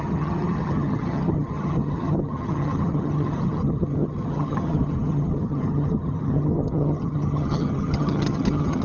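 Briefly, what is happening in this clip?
Road traffic heard from a moving bicycle in city streets: cars passing over a steady low rumble of wind and road noise, with a few light clicks.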